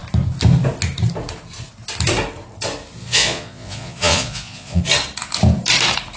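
Screwdriver backing screws out of the gear housing of a Makita angle grinder: many irregular sharp clicks and light knocks of metal on metal, with dull thumps as the grinder body shifts on the table.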